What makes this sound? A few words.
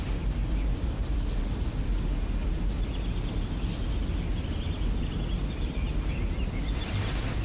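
ambient noise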